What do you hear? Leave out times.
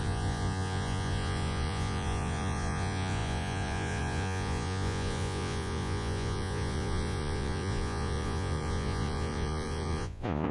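Fire engine's truck engine idling steadily.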